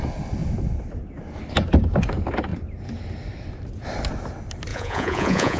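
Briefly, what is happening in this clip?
Kayak paddle being handled.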